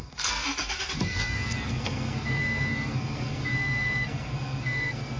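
Toyota Tacoma's engine starting about a second in and settling into a steady idle, after a few clicks. The cabin's reverse-gear warning chime then beeps four times, about once a second, as the truck is put in reverse.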